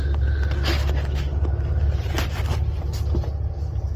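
A steady low rumble, with small clicks and handling noises. Near the end comes a sharper click as a finger presses the battery charger's button.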